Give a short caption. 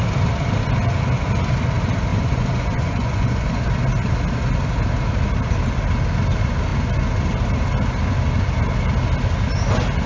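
Class 31 diesel locomotive's English Electric V12 engine running as the locomotive pulls slowly away along the track, its deep engine note gradually fading with distance.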